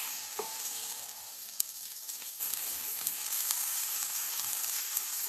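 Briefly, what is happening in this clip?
Beef burger patty sizzling steadily in hot fat in a cast-iron skillet, with a few short knocks of utensils against the pan.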